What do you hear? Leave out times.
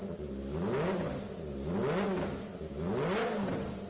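Kawasaki Ninja ZX-25R's 250cc inline-four engine idling steadily.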